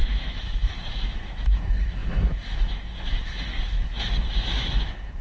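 Wind buffeting the microphone with the low, irregular thudding of a horse's hooves moving fast over turf.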